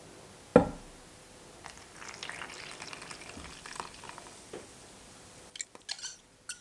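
Yeast-and-sugar liquid pouring from a glass measuring cup into flour in a stainless steel bowl, followed by a silicone spatula scraping out the cup in a run of short scrapes and taps. A single sharp knock about half a second in is the loudest sound.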